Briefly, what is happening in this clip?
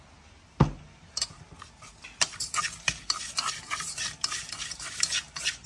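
A utensil clinking and scraping against a bowl while fish is mixed with its seasoning for a marinade. A few scattered taps come first.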